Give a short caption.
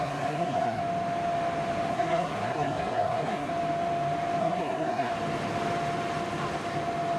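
A World War II DUKW amphibious truck under way on the water, its original gasoline engine running steadily with a low drone.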